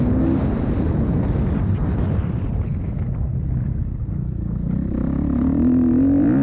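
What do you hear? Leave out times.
Dirt bike engine under way on a motocross track, the throttle opened and closed repeatedly so the revs rise and fall in several bursts, with wind rushing over the microphone.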